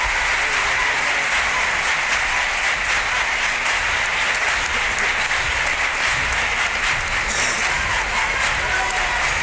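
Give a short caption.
Large theatre audience applauding, a dense steady clapping that holds at the same level throughout.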